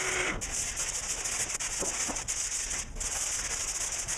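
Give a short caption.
Sanding on a car body buck: abrasive scratching against the hard surface over a steady machine hum.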